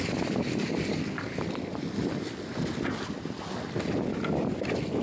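Wind buffeting the microphone, uneven and gusting, over water rushing and splashing along the hull of a sailboat moving through swells.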